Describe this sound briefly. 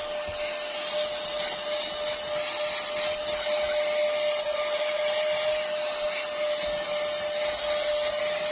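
A few light handling clicks.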